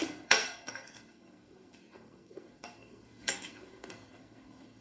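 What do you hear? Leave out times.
Eating at a table: spoon and dish clinks and clatters.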